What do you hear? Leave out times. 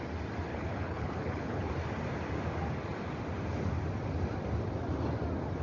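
Ocean surf washing over a rocky reef, with wind buffeting the microphone in a heavy low rumble.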